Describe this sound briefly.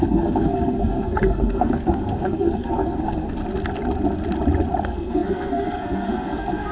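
Underwater sound picked up through a GoPro's waterproof housing on a coral reef: a muffled low rumble with scattered faint clicks and crackles.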